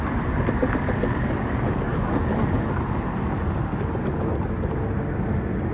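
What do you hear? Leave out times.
Steady street traffic noise: cars passing along the road beside a rail grade crossing, swelling and easing.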